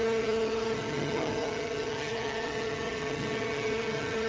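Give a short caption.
Hydraulic baler's power unit, an electric motor driving the hydraulic pump, running with a loud, steady hum made of several held tones.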